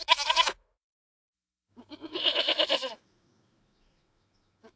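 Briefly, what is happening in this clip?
Goats bleating: six short, wavering bleats in quick succession.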